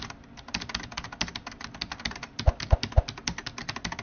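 Rapid, irregular small clicks and taps, with three low thumps in quick succession a little past halfway.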